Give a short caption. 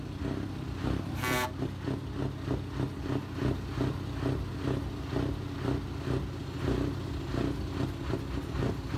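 Truck air horn.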